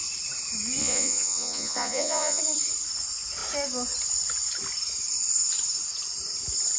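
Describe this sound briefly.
Steady high-pitched insect chorus of the flooded forest, pulsing slowly.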